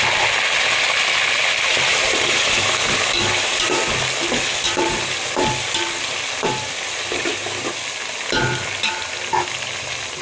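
Onion, green chillies and tomato sizzling in hot oil in a metal pot, the sizzle fading steadily. From about three and a half seconds in, a metal spoon stirring and clanking against the pot every second or so.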